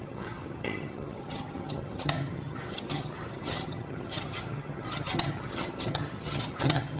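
A peeled raw potato being shredded on a flat stainless-steel grater: repeated rasping scrapes, about two strokes a second.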